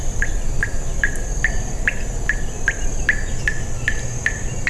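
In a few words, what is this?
dripping water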